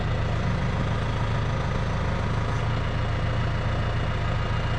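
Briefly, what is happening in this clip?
Tractor diesel engine running at a steady idle.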